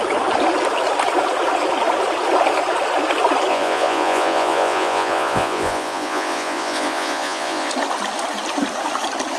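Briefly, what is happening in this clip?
Shallow rocky creek flowing, a steady babble of water over stones.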